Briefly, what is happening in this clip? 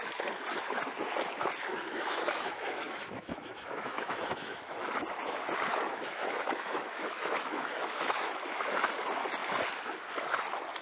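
Runners' legs wading through shin-deep muddy water: a continuous, irregular sloshing and splashing.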